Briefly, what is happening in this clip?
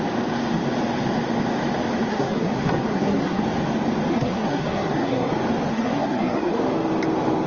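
Cockpit noise of a Roland Z602 light aircraft landing: a steady engine and propeller drone mixed with airflow noise.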